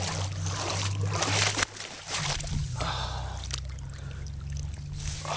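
Water splashing and sloshing in the shallows as a hooked carp thrashes and is dragged up onto the bank, with the loudest splash about one and a half seconds in. A steady low drone runs underneath.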